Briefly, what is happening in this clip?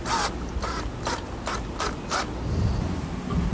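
Cordless drill driving a pocket-hole screw to join two panel edges: a short high whir.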